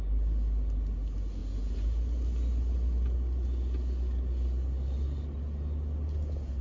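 Low, steady rumble of a car heard from inside its cabin as it drives slowly across a grass field.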